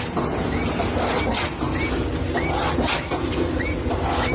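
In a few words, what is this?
pile driver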